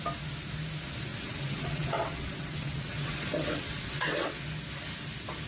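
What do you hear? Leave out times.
Cubed pork belly sizzling in hot oil with sautéed onions in a large aluminium stockpot, stirred with a spoon that knocks against the pot now and then. A steady low hum runs underneath.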